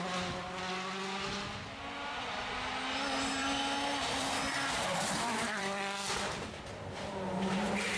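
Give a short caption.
World Rally Cars at speed on a tarmac stage, their engines revving hard and dropping back through repeated gear changes as they pass.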